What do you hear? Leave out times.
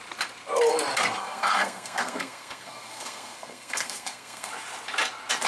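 Scattered clicks and light knocks of computer hardware being handled and set down on a cluttered desk.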